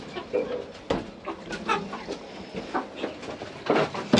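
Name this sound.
chicken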